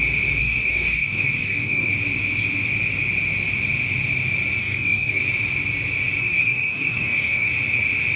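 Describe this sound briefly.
Crickets chirping in a steady, unbroken shrill chorus.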